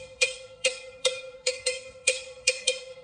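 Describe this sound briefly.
Agogô bell struck with a wooden stick, playing the traditional candomblé de Angola rhythm.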